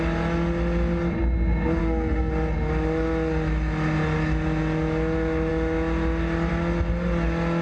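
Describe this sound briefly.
Chevrolet Cavalier street stock race car's engine, heard from inside the cockpit, running hard at steady high revs.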